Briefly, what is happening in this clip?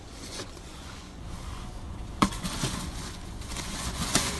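Close-up chewing and biting of a sandwich on a Kaiser roll, with many small wet clicks of the mouth.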